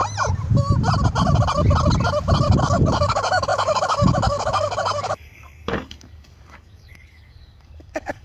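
Rubber chicken squeaky toy squawking over and over, a rapid run of wavering honks as a horse bites and squeezes it in its mouth. It cuts off suddenly about five seconds in, leaving a few faint taps.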